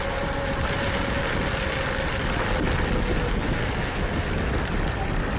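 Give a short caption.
Riding noise from a Xiaomi electric kick scooter: a steady rumble of small tyres rolling over pavement and wind on the microphone.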